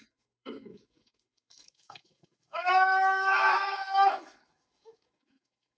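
Two short coughs or breaths, then a person's voice letting out a drawn-out cry held at one pitch for nearly two seconds.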